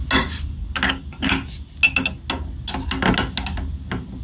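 A string of irregular sharp clicks and light metal knocks as wrenches are fitted onto the router's collet nut to change the CNC bit. The loudest click comes about a third of a second in.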